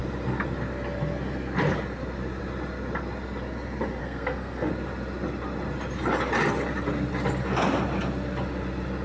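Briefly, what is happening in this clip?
Hitachi Zaxis 110 excavator's diesel engine running steadily under load, with metallic clanking and rattling from its steel tracks and bucket as it works soil. The clatter comes in bursts.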